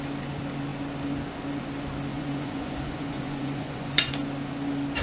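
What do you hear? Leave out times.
A steady low mechanical hum.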